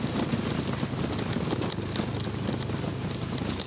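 Small motorcycle engine running steadily at low speed over a potholed dirt road, with knocks and rattles from the bike jolting on the bumps. A brief high falling squeak near the end.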